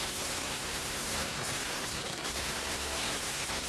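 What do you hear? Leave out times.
Steady rushing road and wind noise inside a car cabin at highway speed, a loud even hiss.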